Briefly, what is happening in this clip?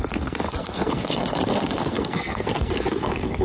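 Rustling and scuffling of two Sheltie puppies tussling in the grass around a plastic bag, full of small clicks and crackles.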